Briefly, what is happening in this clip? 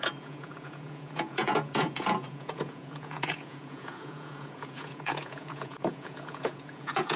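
Hard plastic and ceramic pieces clicking and knocking as a plastic hamster cage and carrier are handled and set up, with bowls set down.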